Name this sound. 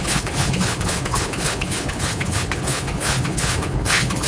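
spray bottle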